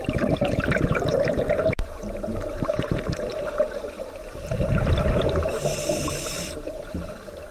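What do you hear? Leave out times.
Scuba diver breathing through a regulator, heard underwater: a short hiss on each inhale.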